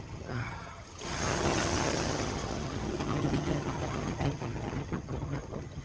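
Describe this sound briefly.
Small waves washing up over a shingle beach around a sit-on-top kayak as it is pushed off through the surf, with wind buffeting the microphone.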